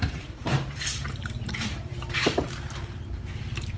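Dishes and utensils clinking and tapping at a meal table: several short knocks over a steady low hum.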